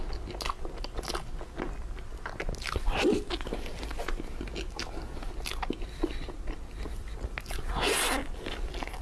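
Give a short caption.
A person biting and chewing a soft cream-filled mochi, making irregular clicking mouth sounds, a few of them louder.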